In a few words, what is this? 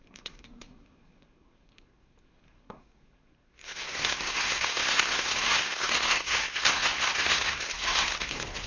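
plastic bag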